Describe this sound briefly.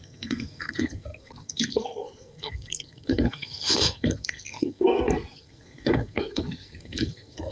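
A person chewing food close to the microphone, with wet mouth smacks and irregular small clicks.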